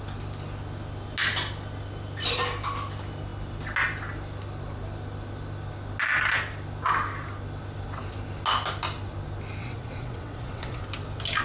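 Small bowls and utensils clinking against a stainless steel mixing bowl as ingredients are tipped in, a string of sharp, irregular clinks with an egg cracked into the bowl along the way.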